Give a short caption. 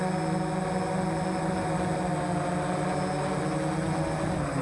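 A multirotor drone's electric motors and propellers whining steadily, heard close up from on board.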